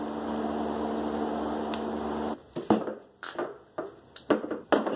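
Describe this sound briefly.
A run of woodshop sounds: a steady hum.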